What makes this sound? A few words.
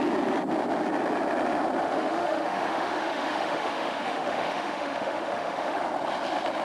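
skateboard wheels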